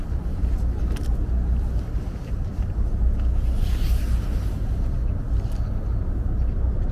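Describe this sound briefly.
Wind rumbling steadily on the microphone.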